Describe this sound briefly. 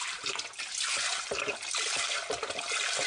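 Liquid poured from a plastic bottle into a stainless steel pot, splashing steadily as the pot fills.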